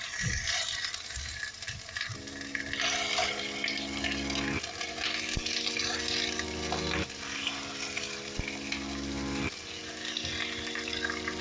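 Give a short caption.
Raw chicken pieces sizzling and frying as they are laid into hot oil in a nonstick pan to be seared.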